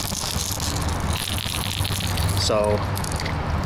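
Hard-plastic topwater walking-bait lures shaken by hand, their internal rattles clicking rapidly in two bursts. Two lures with distinctly different rattle sounds are being compared.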